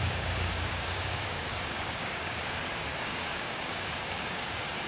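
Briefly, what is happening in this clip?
Steady heavy rain falling on the street.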